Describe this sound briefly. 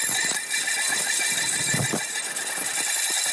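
Metal lathe turning an aluminium alloy wheel rim, the cutting tool peeling off curling swarf, with a steady high-pitched whine and a few short scraping bursts.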